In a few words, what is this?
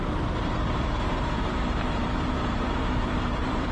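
engine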